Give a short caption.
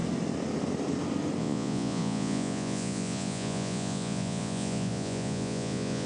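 Several Briggs & Stratton Raptor single-cylinder go-kart engines racing together on a dirt track, a steady, loud engine drone.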